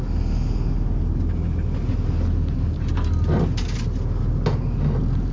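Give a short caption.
Boat's outboard motor idling steadily.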